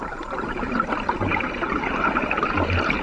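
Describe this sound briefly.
Scuba diver breathing through an Aqualung Titan regulator underwater.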